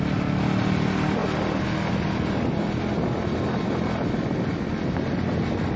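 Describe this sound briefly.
A vehicle driving at steady speed: its engine running with a low, even hum, mixed with tyre and road noise.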